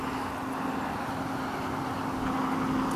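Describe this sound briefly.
Steady engine drone, one constant hum that grows gradually louder.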